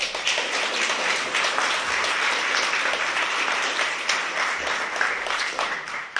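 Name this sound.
applause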